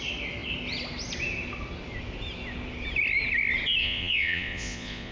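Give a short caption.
Bird calls.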